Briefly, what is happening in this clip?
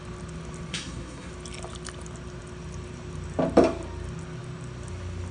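Pot of chicken tinola, a ginger chicken soup, boiling: a steady bubbling, watery hiss over a faint steady hum.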